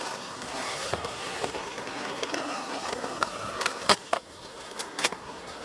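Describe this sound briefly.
Skateboard wheels rolling on smooth concrete with a steady rumble, broken by sharp clacks of boards popping and landing. Trucks grind and scrape along a concrete ledge.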